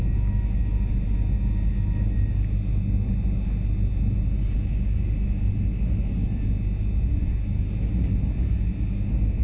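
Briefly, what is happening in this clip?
Pesa Elf electric multiple unit running, heard from inside: a steady low rumble of wheels on rail and running gear.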